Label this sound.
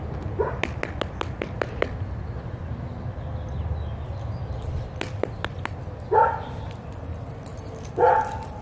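dog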